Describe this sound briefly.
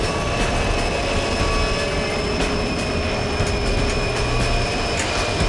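Steady machine drone of Bloodhound SSC's rocket fuel pump being primed: a low rumble under several held whining tones.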